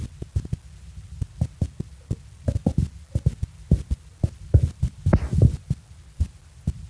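Handling noise: irregular soft low thumps and bumps on the microphone, a few each second, with one sharper knock about five seconds in.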